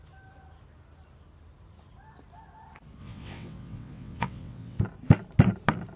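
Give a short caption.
Kitchen knife chopping pork on a wooden chopping board.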